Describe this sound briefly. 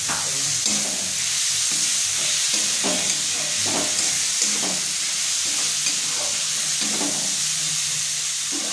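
Onions and spices frying in hot oil in a kadhai, sizzling steadily.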